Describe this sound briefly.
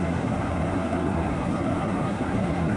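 An 88 hp GAM Ruilong tracked combine harvester running steadily under load while harvesting: a constant low engine drone mixed with the hum of the threshing machinery, with no change in pace.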